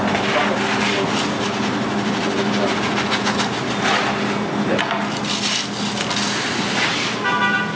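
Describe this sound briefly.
Pizzeria kitchen ambience: a steady machine hum under background voices, with occasional scraping and clatter as a wooden peel works pizzas on the deck oven's floor.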